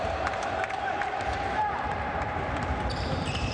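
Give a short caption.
Basketball being bounced on a hardwood court in a large, echoing sports hall, with players' voices. A steady tone runs underneath and changes pitch a few times.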